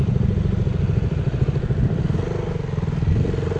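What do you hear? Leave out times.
Motorcycle's single-cylinder engine running at low speed on a rough dirt trail.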